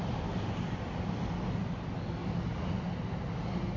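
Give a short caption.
An E231-series and E233-series electric commuter train passes through the station at speed without stopping.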